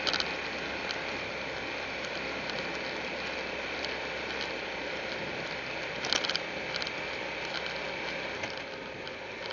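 Buell 1125R motorcycle underway: steady wind and road noise with the V-twin engine beneath, and a few sharp rattles about six seconds in. The low rumble drops away near the end as the bike slows.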